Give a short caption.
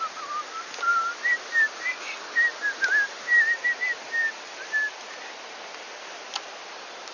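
Fast stream water rushing steadily over rock.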